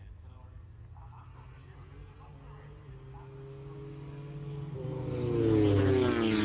Silverstone Circuit, Towcester, UK - british motorcycle grand prix 2019 ... moto grand prix ... fp2 ...
british motorcycle grand prix 2019 ... moto grand prix ... free practice two ... maggotts ... lavalier mics clipped to bag ... background noise ...